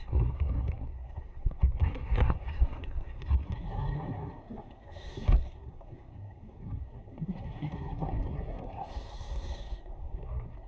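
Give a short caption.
Scuba diver's regulator breathing heard underwater.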